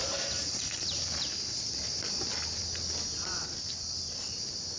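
Steady high-pitched chorus of insects, with a few sharp clicks over it.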